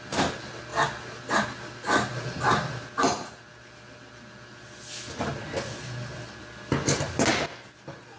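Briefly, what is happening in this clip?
A series of sharp knocks and clatter.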